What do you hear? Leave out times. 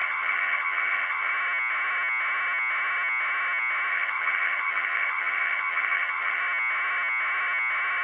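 A steady, unchanging buzz with a fast, even pulse, held in a narrow mid-pitch band.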